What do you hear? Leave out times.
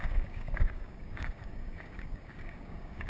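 Mountain bike rolling over a bumpy dirt singletrack, with wind rumbling on the camera's microphone and frequent short rattles and knocks from the bike over the bumps.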